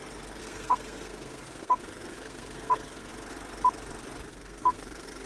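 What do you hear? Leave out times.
Old-time film-leader countdown effect: a film projector's steady running clatter.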